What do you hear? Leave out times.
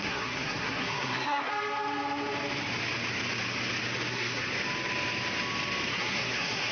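Diesel-hauled passenger train running through the station: a steady loud rumble and wheel-on-rail noise as the coaches pass.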